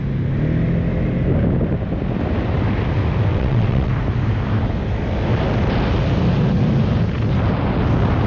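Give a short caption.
Polaris Sportsman 570 ATV's single-cylinder engine running while riding, heavily mixed with wind noise on the microphone.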